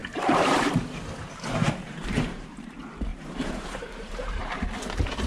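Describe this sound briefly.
People wading through water in a flooded mine tunnel, their steps splashing and sloshing.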